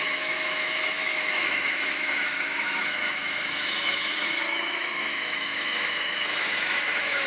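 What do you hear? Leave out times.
Portable 5-inch circular saw ripping wood along the grain: the motor whines steadily and the blade hisses through the board.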